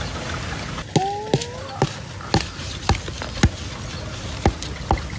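A knife blade chopping sharply into a bamboo tube of cooked rice: eight knocks, mostly about half a second apart, with a short pause before the last two.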